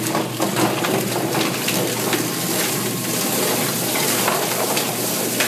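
Drum-type poultry plucker running: its motor hums steadily while a wet chicken tumbles against the rubber fingers of the spinning plate, with many irregular slaps and clicks over a hiss of spraying water.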